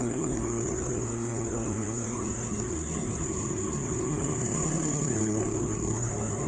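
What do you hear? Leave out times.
Honda Monkey's small single-cylinder four-stroke engine under way.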